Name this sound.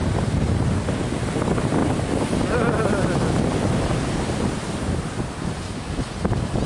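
wind and surf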